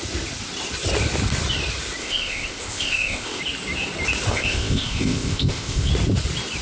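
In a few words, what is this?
bird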